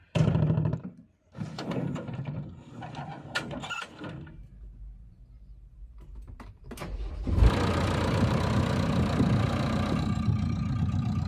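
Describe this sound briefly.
JCB 3DX backhoe loader's diesel engine starting. A few clunks come first.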